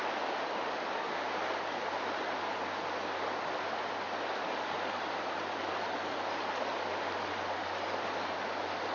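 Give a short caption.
Steady rushing of a large river's current flowing around the wader's legs.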